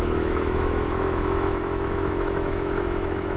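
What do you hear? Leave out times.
Yamaha Aerox 155 scooter's single-cylinder engine running at steady throttle.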